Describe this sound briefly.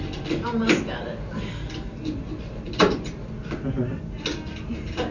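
Scattered clicks and knocks of studio microphone boom arms and stands being handled and repositioned.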